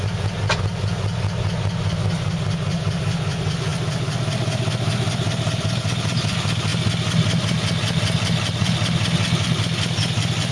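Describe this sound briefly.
1950 Ford F1's original flathead V8 catching on its pushbutton starter and settling straight into a steady idle through twin glasspack mufflers.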